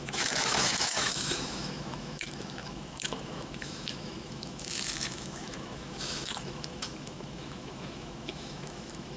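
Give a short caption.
Close-miked biting and chewing of crunchy fried food.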